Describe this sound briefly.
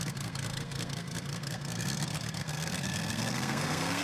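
Engine and propeller of a large-scale radio-controlled Hawker Sea Fury model: idling roughly.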